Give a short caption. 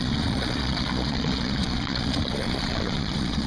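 Boat motor running at trolling speed under wind noise, with water splashing as a hooked fish thrashes at the surface beside the boat.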